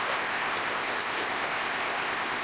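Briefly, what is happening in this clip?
A large concert-hall audience applauding.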